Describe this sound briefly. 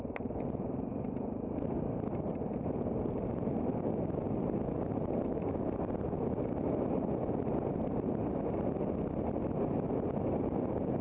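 Off-road trail motorcycle being ridden, its engine running under way with wind rushing over the action camera's microphone.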